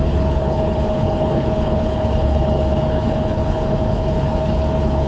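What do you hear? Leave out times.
MAN Lion's City G articulated CNG bus idling with a steady whine.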